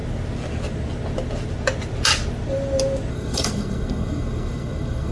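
Rugged plastic tablet case being handled: a few sharp plastic clicks and knocks, the loudest a little over two seconds in and a quick pair soon after, over a steady low hum.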